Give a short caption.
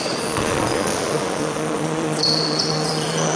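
Basketball shoes squeaking on a hardwood court in a large echoing sports hall: a few short, high squeaks over a steady low hum.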